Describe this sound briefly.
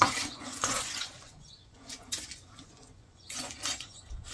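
Cast-iron stove-top rings and lids clanking and scraping as they are lifted and set in place with a metal lid lifter. The knocks come one by one with pauses between them.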